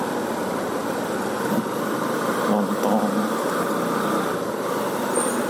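Motorcycle engine running at low, steady riding speed with road and wind noise, heard from the bike itself.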